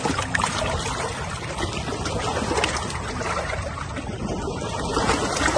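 Small lake waves lapping and trickling in a steady wash, over a low rumble.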